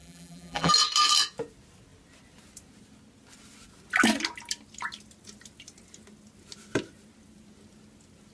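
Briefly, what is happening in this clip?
Scattered clanks and knocks of a stainless steel mixing bowl and a glass sauce jar being handled, with wet drips and splashes as spaghetti and sauce go into the toilet water.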